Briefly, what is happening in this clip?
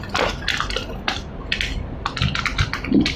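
Clear plastic bags crinkling in irregular bursts as small figure pieces are handled and unwrapped by hand, with short lulls between bouts.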